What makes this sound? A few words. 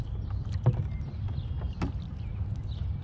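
kayak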